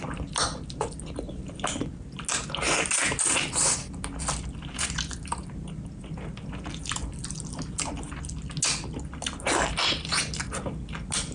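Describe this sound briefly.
Close-miked eating sounds of a person chewing curried fish and rice eaten by hand: wet mouth clicks and smacks, many in quick succession.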